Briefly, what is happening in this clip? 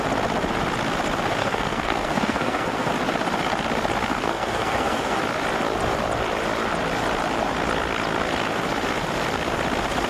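Mil Mi-17 helicopter's twin turboshaft engines and main rotor running steadily while it sits on the ground being loaded, a constant loud roar with no change in pitch or level.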